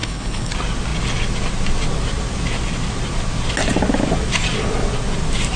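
A few faint, sharp clicks and light rubbing of small plastic model-kit parts handled between the fingers as the engine cowling is pressed onto the fuselage nose; the clearest click comes a little under four seconds in.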